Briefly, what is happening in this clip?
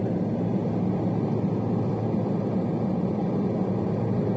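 Airliner's engines running steadily, heard inside the passenger cabin as the plane descends toward landing: an even noise with a low steady hum.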